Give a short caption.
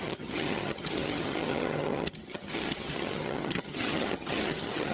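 A World Class Fireworks Honey Badger 500-gram multi-shot cake firing a continuous barrage.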